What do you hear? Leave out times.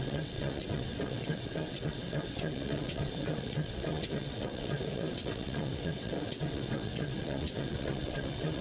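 GWR pannier tank steam locomotive running along the line, heard up close at its front end: a steady hiss and rumble with a quick, even pulse of beats.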